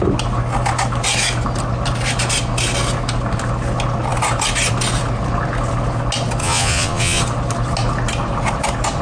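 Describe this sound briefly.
Butternut squash being peeled by hand: quick, irregular scraping strokes of a blade along its tough skin.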